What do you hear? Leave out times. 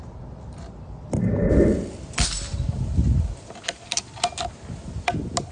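A .177 CO2 pellet rifle firing.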